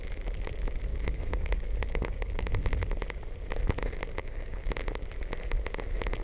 Vyžuonos, Lithuania, melting snow
a pair of contact mics in the last snow melting on spring's sun
27 February 2019, ~16:00